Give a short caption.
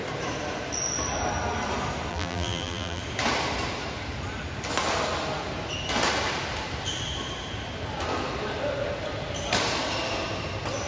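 Badminton rally in a large hall.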